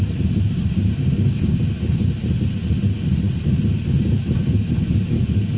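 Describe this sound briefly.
Lathe-mounted slotting attachment, driven by a worm-gear motor, running and cutting splines in a bore. A low mechanical rumble sits under a strong steady hiss from the air-and-coolant mist spray.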